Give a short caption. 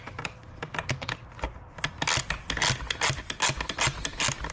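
Hand ratchet wrench clicking in quick runs as a bolt on a Honda CRF50 dirt bike's air box is worked loose.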